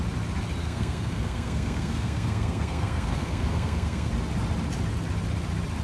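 Crane truck's engine running steadily at a low, even hum.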